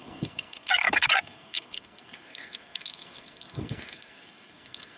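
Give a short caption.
Small metal motorcycle parts and hand tools clinking, clicking and rattling as a washer is fitted.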